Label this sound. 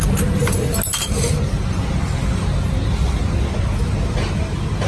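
hand tool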